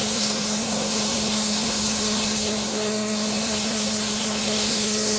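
Crankshaft grinder running: a steady low hum with a fainter higher tone above it, under an even hiss.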